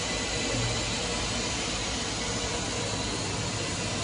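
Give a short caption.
ALMAC FC 1105 vertical machining centre running.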